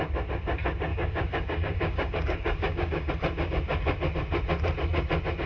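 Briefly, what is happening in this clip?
South African Class NGG11 narrow-gauge Garratt steam locomotive working towards the camera under steam, its exhaust beating in a quick, steady rhythm that grows steadily louder as it approaches.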